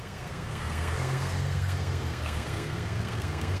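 A road vehicle's engine running by on the street, a low hum that swells about a second in and eases near the end.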